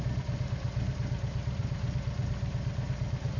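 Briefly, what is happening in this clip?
A 2012 Harley-Davidson Dyna Switchback's Twin Cam 103 V-twin idling steadily with a fast, even pulsing beat.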